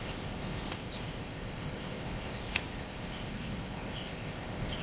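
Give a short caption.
Insects keep up a steady high-pitched drone, with a few sharp clicks or taps and some brief high chirps on top.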